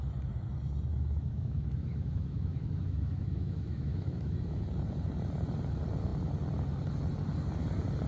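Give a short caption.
Boeing B-17G Flying Fortress's four Wright R-1820 Cyclone radial engines running at low taxi power in a steady, deep rumble, growing gradually louder as the bomber taxis closer.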